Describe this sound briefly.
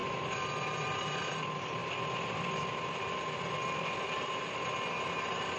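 Metal lathe running and cutting into a spinning steel part, throwing sparks. A loud, steady machining noise with a constant high whine.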